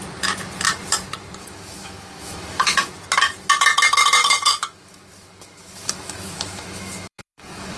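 Metal spoon tapping and scraping against a ceramic bowl and cup as cornstarch is measured out and levelled: a few taps about half a second in, then a rapid run of ringing clinks from about two and a half to four and a half seconds in.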